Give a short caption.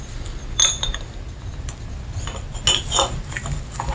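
Irregular light metallic clicks and clinks, several with a brief high ring, as a piston, its wrist pin and the oiled needle bearing are handled and fitted onto a connecting rod.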